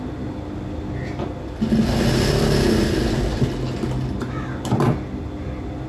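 Sewing machine stitching a short run of about two seconds, starting a little after one and a half seconds in, then a few sharp clicks, the last of them the loudest sound. A steady hum runs underneath throughout.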